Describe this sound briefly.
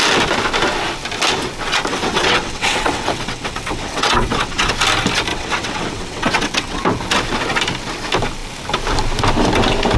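Thin bamboo strips clicking, swishing and tapping against each other and a bamboo-slat floor as they are woven by hand, in irregular bursts of short clicks.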